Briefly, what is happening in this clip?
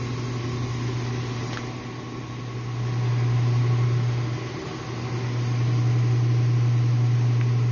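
Spray booth ventilation fans running with a steady low hum.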